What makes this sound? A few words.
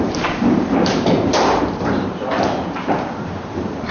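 cricket bat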